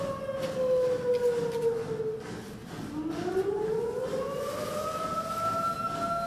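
Air-raid-style siren wail. Its tone slides slowly down and dies away about three seconds in, then winds back up and holds a steady pitch.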